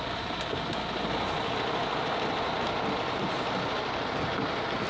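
Coach bus idling, a steady rushing noise, with a few light knocks.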